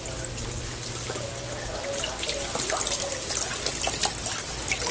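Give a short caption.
Water from a garden hose trickling and splashing onto a wet puppy standing in a plastic basin of water, as hands rinse her fur.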